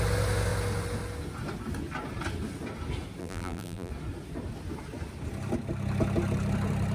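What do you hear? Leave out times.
Radial aircraft engine with propeller running steadily on a test stand.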